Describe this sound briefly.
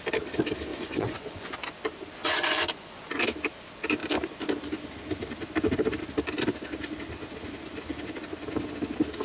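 Scattered light clicks and knocks of 3D-printed plastic frame parts and screws being handled and set down on a wooden board.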